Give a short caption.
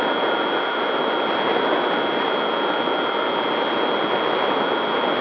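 Electric RC plane's motor and propeller whining steadily in flight over a constant rush of noise, the whine drifting slightly up and down in pitch with throttle. A steady thin high tone runs underneath.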